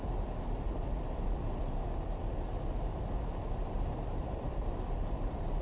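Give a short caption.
A steady low rumble with no distinct events in it.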